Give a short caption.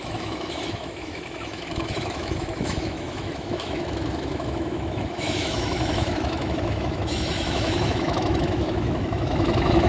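Class 37 diesel-electric locomotive, with its English Electric V12 engine, running as it approaches and draws alongside, growing steadily louder.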